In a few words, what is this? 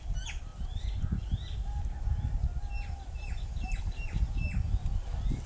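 bird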